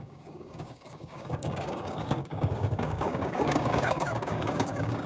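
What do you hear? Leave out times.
A trash can being dragged across a concrete floor and driveway.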